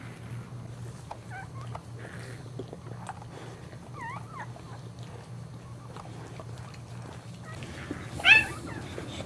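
Newborn boxer puppy squeaking: a few faint high squeaks, then one loud, short squeal near the end.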